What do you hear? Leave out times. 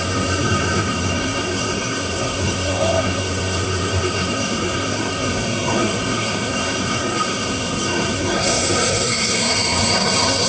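Electric drive motor turning a raised rear wheel through a ZF 5HP24 automatic gearbox in first gear, a steady multi-tone whine.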